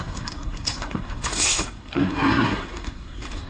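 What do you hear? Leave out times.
Live crabs being handled and tied.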